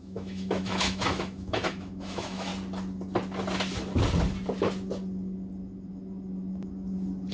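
Scattered knocks, taps and rustling from a person moving about and handling things out of view, with a heavier thump about four seconds in, then quieter; a steady low hum underneath.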